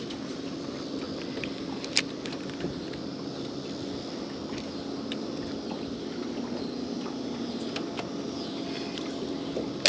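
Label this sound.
trolling motor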